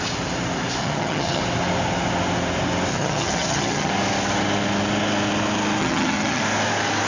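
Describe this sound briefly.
Fire tender's diesel engine running steadily, with a low throbbing pulse, under the even hiss of a hose jet spraying water onto smouldering ground.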